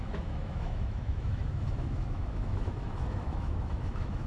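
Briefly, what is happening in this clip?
Ride noise from the back of an open tuk-tuk rolling over cobblestone streets: a steady low rumble from the vehicle and its wheels on the cobbles.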